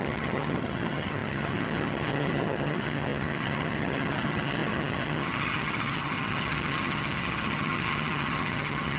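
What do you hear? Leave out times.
MV-22 Osprey tiltrotors running on the ground: a steady, loud rush of rotor and turboshaft engine noise with a high, even turbine whine.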